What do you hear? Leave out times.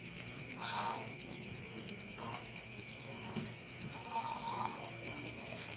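Crickets chirping in a steady, fast pulsing trill.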